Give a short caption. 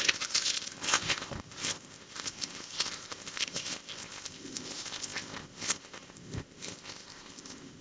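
Sticky clear slime mixed with Flarp noise putty being stretched and squished by hand, giving wet crackling and popping clicks in bursts with a couple of short pauses.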